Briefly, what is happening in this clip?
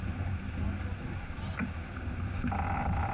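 Wind buffeting the microphone and water rushing along the hull of a sailboat under way, a steady low rumble.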